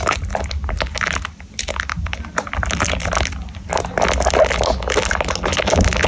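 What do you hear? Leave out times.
Hands squeezing and working thick Dove shea butter soap lather.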